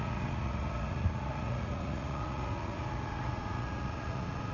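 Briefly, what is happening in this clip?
Steady drone of machinery in an underground metro station.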